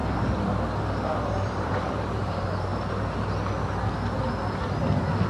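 Low, steady hum of a distant boat engine on the canal, fading away near the end, with faint high bird chirps over the outdoor ambience.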